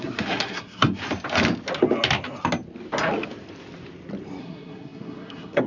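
A quick run of knocks and clatter as a gaff is pulled from its rack and bangs against a fiberglass boat, then quieter, with a short splash near the end as a gag grouper is lifted from the water.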